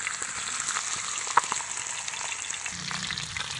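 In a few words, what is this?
frying oil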